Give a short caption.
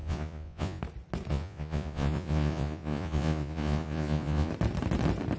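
Rapid-fire fireworks barrage.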